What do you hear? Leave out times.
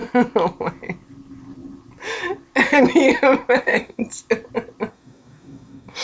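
A woman laughing hard in choppy fits.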